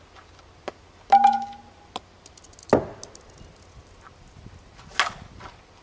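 A Worth Resmondo 454 Legit composite slowpitch softball bat cracks against a pitched softball, a sharp hit about five seconds in. Before it there is a short metallic clink with a brief ringing tone about a second in, and a louder sharp thump about a second and a half later.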